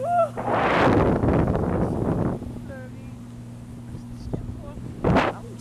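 Wind buffeting the camera microphone in a loud gust of about two seconds, then a second short blast near the end, over a steady low hum.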